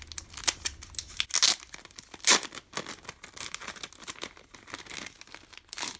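Clear plastic wrapping being peeled and torn off a spiral-bound desk calendar, crinkling irregularly, with louder rips about a second and a half and two and a half seconds in and again near the end.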